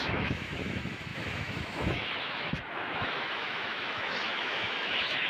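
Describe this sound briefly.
Heavy downpour drumming steadily on a plastic tarp roof, with gusts of strong wind rumbling on the microphone now and then.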